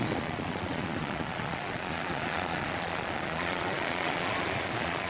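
Small ocean waves breaking and washing over lava rocks at the shoreline, a steady surf wash. Wind rumbles on the microphone at the start.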